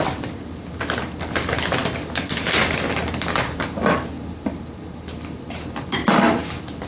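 Clear plastic parts bags and packaging crinkling and crackling as they are handled, with scattered clicks and taps on the table. The loudest crackle comes about six seconds in.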